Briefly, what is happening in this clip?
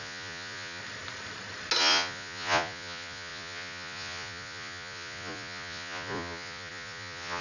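Gözleme (folded yufka flatbread) sizzling in a hot pan with a steady faint hiss.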